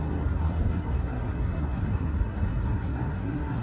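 Amtrak passenger train running by at a distance: a steady low rumble of wheels on rail.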